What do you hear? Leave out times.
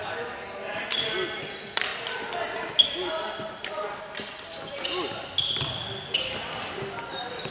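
Sports shoes squeaking on a wooden hall floor as a player moves about the court: several short, high squeaks, with sharp knocks and thuds and indistinct voices echoing in the large hall.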